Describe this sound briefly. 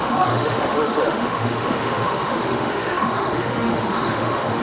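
Room full of large electric water pumps, 25 horsepower each, running together: a steady mechanical hum with high, even whining tones over it.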